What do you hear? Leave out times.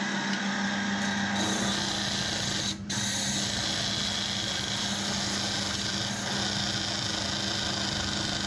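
Water-cooled lapidary saw cutting opal rock.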